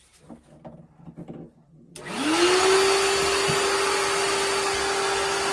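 Shop vacuum switched on about two seconds in: its motor whines up to speed and then runs steadily, with air rushing through the hose. A few faint knocks come before it starts.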